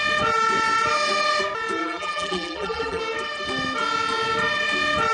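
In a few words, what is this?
siren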